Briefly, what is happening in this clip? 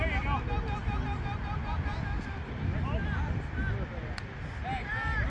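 Wind rumbling on the microphone.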